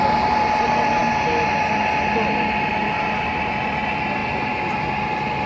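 Crowded exhibition-hall ambience: many people talking in the background, with a steady tone running throughout.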